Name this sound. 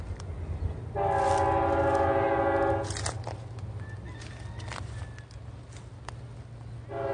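train horn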